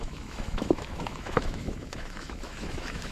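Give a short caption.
Mountain bike ridden along a dry forest singletrack: tyres crunching over leaf litter and roots, the bike clattering over bumps in quick irregular knocks, over a steady low rumble.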